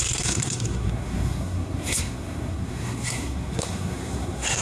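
Kawasaki Ultra 150 two-stroke crankshaft being turned by hand, its connecting rods and bearings rattling metallically for about a second, then a few separate metal clicks.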